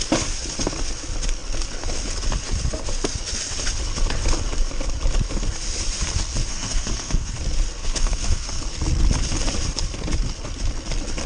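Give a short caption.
Mountain bike riding fast down a rocky, leaf-covered forest singletrack: tyres crunching through dry leaves with constant rattling and knocking from the bike over stones and roots.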